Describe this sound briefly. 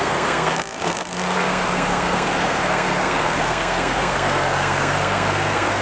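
Shallow river rushing over rocks, a steady wash of water noise. Under it runs a low engine hum whose pitch drops in steps.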